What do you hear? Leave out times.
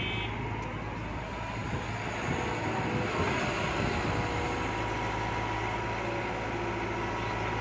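Sumitomo crawler excavator's diesel engine running steadily as the boom swings and the bucket works the sand.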